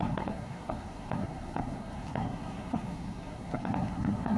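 Aerial firework shells going off in an irregular string of sharp bangs, about a dozen, with several in quick succession about four seconds in.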